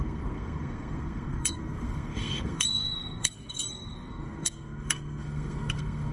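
Metal suspension strut mount plates clinking against each other as they are picked up and set down: several sharp clinks, each with a short ring, starting about a second in. A steady low rumble lies underneath.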